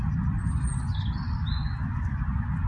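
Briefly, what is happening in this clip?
Outdoor ambience: a steady low rumble and hiss.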